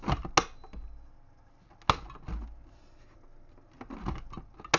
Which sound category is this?
Sound effects > Objects / House appliances